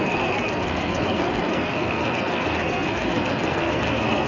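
Crickets chirping at night in a fast, even, high-pitched rhythm, about five chirps a second, with a brief pause about two seconds in.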